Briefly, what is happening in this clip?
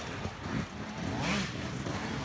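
Several small youth dirt-bike engines revving and riding past one after another, their pitch rising and falling as each goes by, with a few loud peaks as bikes come close.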